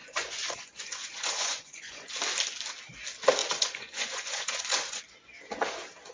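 Clear plastic packaging crinkling and rustling in irregular spells as it is pulled off an item unpacked from a gift box.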